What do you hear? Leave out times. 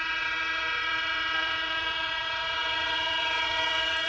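Approaching diesel locomotive sounding its air horn in one long, steady blast of several notes at once.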